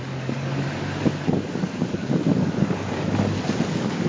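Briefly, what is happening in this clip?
Bus engine running as the bus drives, its note shifting up and down in steps, with wind rushing in through the open door and window.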